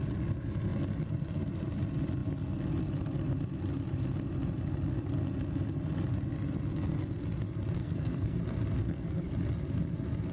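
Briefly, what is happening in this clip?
Steady roar of a homemade furnace firing as it heats a steel slab to red heat.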